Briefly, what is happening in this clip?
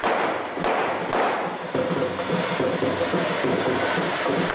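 Ground fountain fireworks hissing as they spray sparks.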